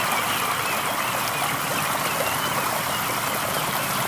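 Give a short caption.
Shallow rocky creek running and gurgling steadily, with water churned by a Traxxas TRX-4 Sport RC rock crawler driving through it.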